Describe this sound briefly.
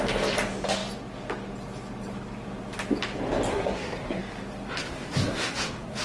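Antenna wire being unwound by hand from a small unun board: irregular rustling of the cable with scattered light clicks and knocks as the wire and board are handled on the desk.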